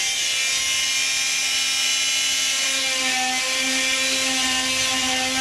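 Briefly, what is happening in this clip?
Corded oscillating multi-tool running with a steady whine as it cuts into pine boards.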